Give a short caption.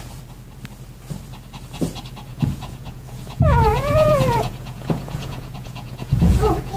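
Newborn shih tzu puppies nursing: faint soft clicks throughout.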